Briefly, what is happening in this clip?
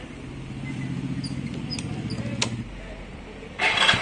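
A few light clicks at the handlebar switches.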